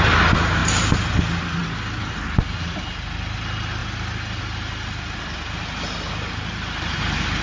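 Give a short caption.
Engine of a 27 hp tracked skid steer loader running steadily while the machine manoeuvres.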